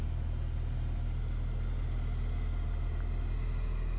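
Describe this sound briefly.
Diesel engine of a Stryker-based Sgt Stout air defense vehicle running steadily.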